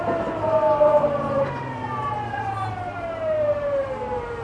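Tokyu 9000 series train heard from inside the car: the VVVF inverter and traction motors whine in several tones that fall steadily in pitch as the train slows under braking, over the low rumble of the running train.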